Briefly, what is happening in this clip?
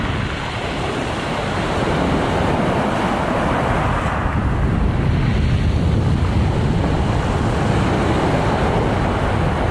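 Small sea waves breaking and washing up a shingle beach.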